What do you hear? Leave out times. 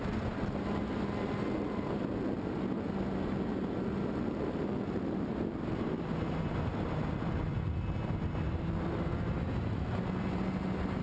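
Racing kart's two-stroke engine running hard, heard from onboard over wind rush.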